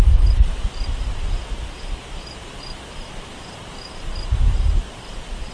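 Cricket chirping steadily outdoors, short high chirps about three a second, with a low, gusty rumble at the start and again near the end.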